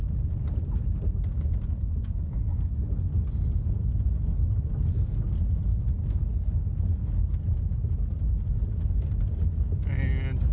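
Vehicle cabin noise while driving slowly on a rough dirt track: a steady low rumble of engine and tyres, with scattered small clicks and knocks from the bumps.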